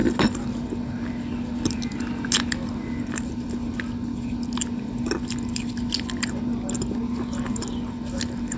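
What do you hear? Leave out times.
A person biting and chewing chunks of white slate stone, an edible chalky clay, with irregular crisp crunches and clicks.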